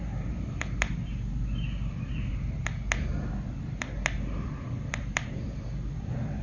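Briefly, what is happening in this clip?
Short, sharp clicks at an uneven pace, often in quick pairs, from the push buttons of an S830 e-bike display's control pad being pressed to step through its setup parameters. A low, steady hum lies underneath.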